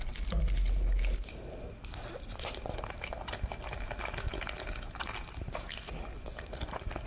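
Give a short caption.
Close-miked eating of creamy alfredo spaghetti: wet chewing, slurping of sauce-coated noodles and lip smacks, a steady run of small sticky clicks, with a fork working through the pasta.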